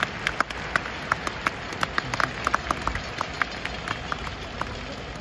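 Scattered hand clapping from a stadium crowd, sharp separate claps over a steady hum of crowd noise, thinning out after about three and a half seconds.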